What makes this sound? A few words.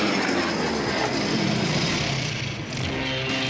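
kart engine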